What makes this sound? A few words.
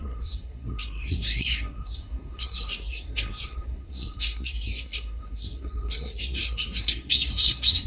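songbird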